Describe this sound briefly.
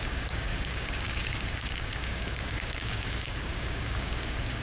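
Blizzard wind buffeting the microphone in a steady low rumble, with scattered irregular ticks and patters of wind-driven snow striking the camera.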